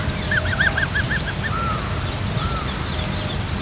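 A bird calling faintly: a quick run of about seven repeated rising-and-falling notes about half a second in, then two single drawn notes, over quiet rural background.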